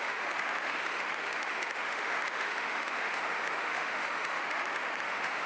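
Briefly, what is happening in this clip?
Audience applauding, a dense, steady clapping that holds at an even level throughout.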